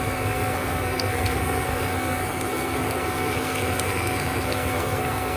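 Battered banana pieces deep-frying in a pan of hot oil: a steady sizzle and bubbling with faint small pops, over the induction hob's faint steady hum.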